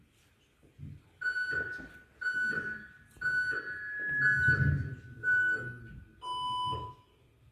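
Quiz game countdown timer beeping once a second for five seconds, then a longer, lower tone of about half a second: the signal that the teams' thinking time is up.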